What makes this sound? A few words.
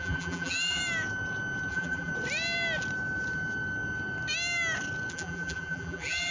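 cat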